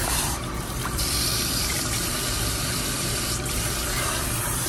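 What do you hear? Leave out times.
Water spraying steadily from a salon shampoo-bowl sprayer as hair is rinsed.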